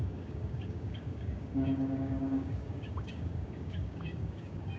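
A horn sounds once, a steady note held for about a second, about two seconds in. Under it runs a steady low rumble, with short high chirps repeating.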